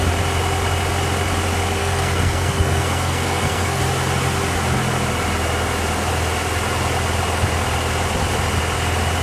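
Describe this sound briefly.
Longtail boat engine running steadily under way, heard from aboard: a loud, even drone with a high whine over it.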